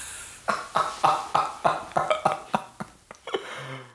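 A man laughing heartily: a run of about ten quick 'ha' pulses, about four a second, fading out and followed by a short hum. The sound then cuts off suddenly.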